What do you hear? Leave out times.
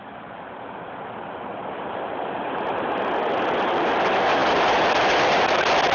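A subway train coming through the tunnel and into the station.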